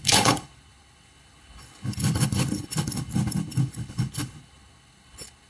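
Pens clattering into a pen holder built from small magnetic metal balls: a sharp clatter about a third of a second in, then about two and a half seconds of rapid clicking and rattling.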